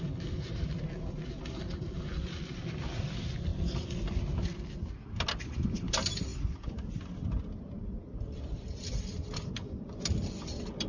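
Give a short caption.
Motor oil being poured from a bottle into the engine's open filler neck, over a steady low rumble.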